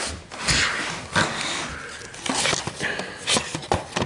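Handling noise as the recording camera is moved and set in place: irregular rubbing and knocking on the microphone, with a sharp click just before the end.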